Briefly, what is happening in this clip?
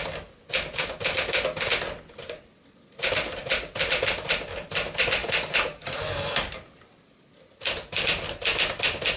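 1951 Smith-Corona 5S Silent portable typewriter being typed on: a rapid clatter of keystrokes, with a few short breaks in the typing.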